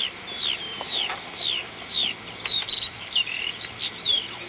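Birds singing: a continuous run of high whistled notes, most sliding downward, about two a second, with other short chirps mixed in.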